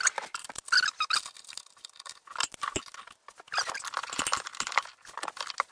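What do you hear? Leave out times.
Small metal clicks and scrapes as bolts are fitted and turned with a hand driver into steel plates under a van's seat-mount bars.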